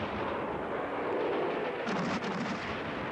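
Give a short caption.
Anti-aircraft gunfire and explosions.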